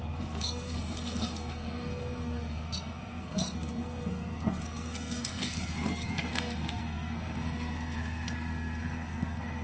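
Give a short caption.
Diesel engine of a Hyundai 215 crawler excavator running steadily while the boom and bucket work.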